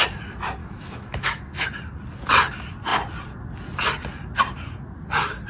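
A man breathing hard in short, rapid gasps, about one and a half breaths a second, from the exertion of doing burpees.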